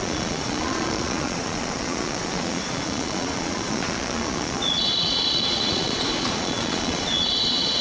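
Steady running noise of a JR 201-series electric train standing at the platform. Two high steady tones of about a second and a half each, about four and a half and seven seconds in, are the loudest sounds.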